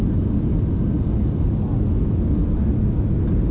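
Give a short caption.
Airliner cabin noise on the approach to landing: the jet engines and rushing airflow make a loud, steady rumble, with a faint steady hum running through it.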